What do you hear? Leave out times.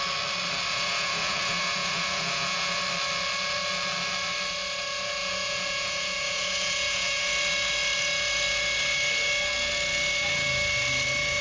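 Milwaukee M18 FUEL hammer drill in hammer-drill mode, a masonry bit boring into a concrete wall.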